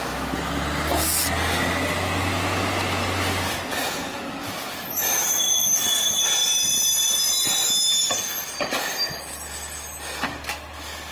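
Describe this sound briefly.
Peterbilt 348 garbage truck pulling away with a low engine drone.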